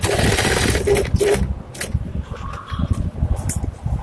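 A zipper pulled open, a rasp lasting about a second and a half, followed by scattered light clicks.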